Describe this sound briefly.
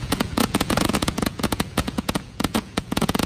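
Fireworks finale.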